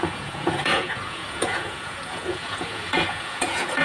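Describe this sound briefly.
Metal spoon stirring and turning keerai greens in a kadai on the stove: irregular sharp clicks and scrapes of the spoon against the pan, about seven in all, over a faint sizzle of the greens cooking.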